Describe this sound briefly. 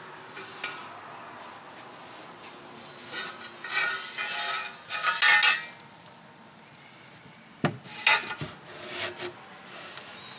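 Handling noise from a rusty steel motorcycle exhaust head pipe being turned over and shifted on a tabletop: scattered metallic scrapes, rubs and knocks.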